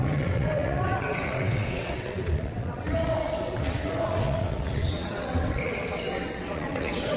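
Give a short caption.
A basketball bouncing on the court amid players' and spectators' voices calling out, all echoing in a large sports hall.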